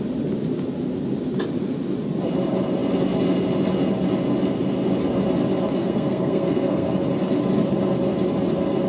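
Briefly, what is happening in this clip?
A passenger train running along the line, heard from inside the carriage: a steady rumble and rail noise.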